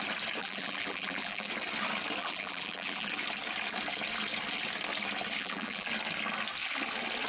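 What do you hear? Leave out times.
Steady stream of water pouring from a pipe spout into a metal basin, splashing onto water and shells, while hands rinse freshwater mussels and snails in the basin.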